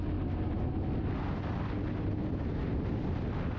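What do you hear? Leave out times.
Heavy wind rushing over the microphone of a motorcycle ridden at speed.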